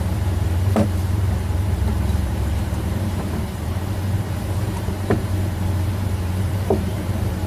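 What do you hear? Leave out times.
Kitchen knife chopping through sausages onto a plastic cutting board: a handful of sharp, separate knocks spread through.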